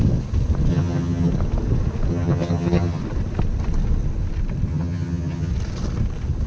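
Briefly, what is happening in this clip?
Wind buffeting the microphone over a continuous low rumble of mountain bike tyres rolling fast on a dirt trail, with scattered knocks and rattles from the bike over bumps.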